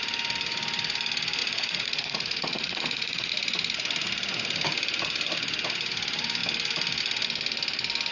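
Steady whirring hiss with a fast, fine ticking, typical of the simulated Super 8 film-camera running sound that the app lays over its footage. A few faint short sounds come through in the middle.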